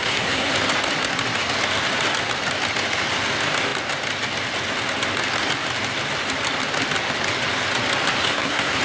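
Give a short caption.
HO scale model freight train rolling past: the hopper cars' small wheels clicking and rattling over the track in a fast, even stream, swelling and easing slightly as the cars go by.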